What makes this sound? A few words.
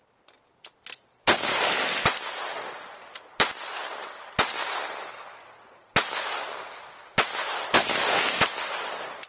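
rifle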